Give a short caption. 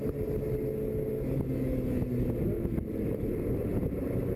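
Mazda RX-7 FC's 13B rotary engine running at racing speed, heard from inside the cabin, its note falling and climbing with braking and gear changes.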